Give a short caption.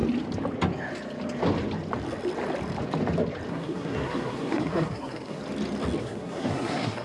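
Small boat adrift at sea, with water slapping the hull, wind on the microphone and scattered small knocks.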